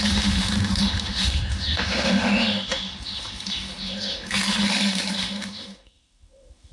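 Birds chirping over a dense noise full of sharp clicks and crackles. It cuts off abruptly about six seconds in.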